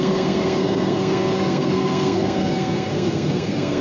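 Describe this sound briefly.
A passenger train running along the line, heard from inside the carriage: a steady rumble and rail noise.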